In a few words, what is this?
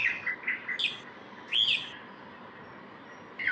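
bulbul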